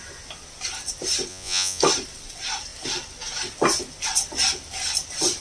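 Spatula scraping and stirring roasted urad dal and spices in a non-stick pan over low heat, a run of irregular short scrapes with light sizzling from the oil; two louder scrapes about one and a half and three and a half seconds in.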